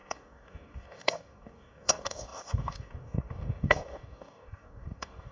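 Kitchen knife cutting raw whole quail and hands handling the carcasses in a metal bowl: scattered sharp clicks, with a run of soft, dull knocks in the middle.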